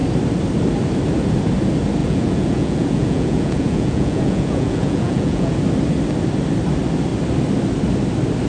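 Steady low noise of a jet airliner's engines and airflow, heard inside the passenger cabin in flight.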